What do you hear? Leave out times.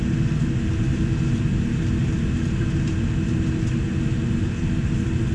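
Steady cabin rumble of a Boeing 787-9 on the ground with its GEnx-1B engines at idle, heard inside the cabin, with a steady low hum and a faint high whine.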